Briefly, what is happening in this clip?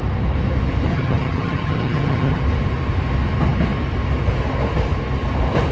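Yokohama Municipal Subway Blue Line 3000A-series train running, heard from the rear cab.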